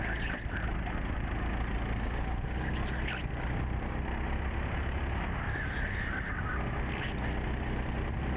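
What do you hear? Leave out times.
Racing kart engine running hard under a heavy rattling, buffeting noise from the onboard camera mount, its pitch rising and falling through the corners.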